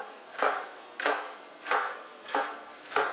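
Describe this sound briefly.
Kitchen knife chopping shallots on a wooden cutting board.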